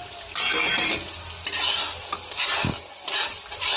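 Perforated metal spatula scraping and stirring green peas into frying masala in a metal pan, about five strokes over a faint sizzle, with a single knock near the middle.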